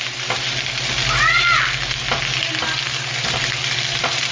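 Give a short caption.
Halved onions, whole tomatoes and garlic cloves sizzling steadily in a stainless steel skillet as they brown, with tongs turning them and clicking against the pan now and then.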